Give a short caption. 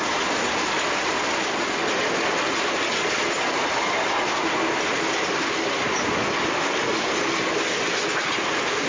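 Freight train passing at speed.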